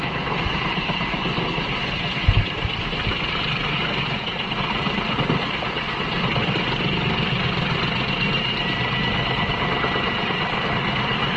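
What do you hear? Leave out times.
JENZ HEM 593-R truck-mounted wood chipper running under load, chipping poplar logs fed in by its crane.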